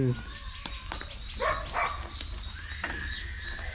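Metal shashlik skewers clicking against the charcoal mangal a few times as they are turned, with short snatches of voice between.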